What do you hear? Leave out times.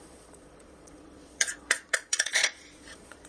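A metal spoon clinking and scraping against a small dish and a glass mixing bowl as mustard is spooned in.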